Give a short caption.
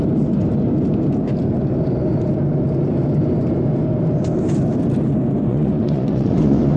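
Steady cabin drone of an Airbus A330-300 in cruise: engine and airflow noise heard from a passenger seat, even and unbroken, with a few faint clicks.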